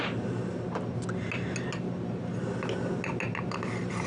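Small hard clicks and taps of makeup containers being handled: a sharp click just after the start, a few more about one and a half seconds in, then a quick flurry of clicks near the end.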